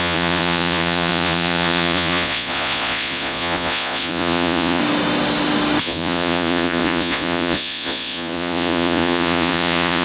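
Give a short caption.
Tormach PCNC 770 CNC mill machining aluminium: a steady hiss from the mist coolant nozzle over the running spindle.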